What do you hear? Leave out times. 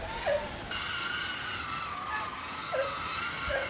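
Whine of a child's battery-powered ride-on toy jeep's electric motor, wavering in pitch.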